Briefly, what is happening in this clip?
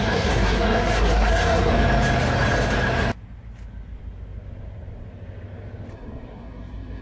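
Diesel freight train passing.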